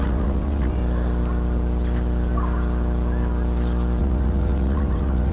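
A steady low buzzing hum with a stack of evenly spaced overtones, holding one level throughout, with a few faint ticks over it.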